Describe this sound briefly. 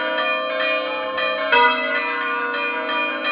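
Hand-rung church bells from a set of four, the largest an A3 bell cast by De Poli in 1921 and the other three by Paolo Capanni in 1951. They ring in a continuous run of overlapping strokes.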